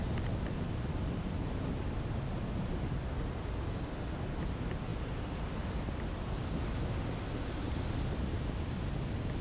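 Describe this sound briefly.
Strong wind buffeting the microphone over the steady wash of breaking ocean surf.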